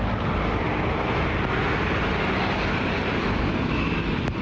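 A jet aircraft passing, a loud steady rushing noise that swells slightly in the middle. A short high beep repeats several times near the end.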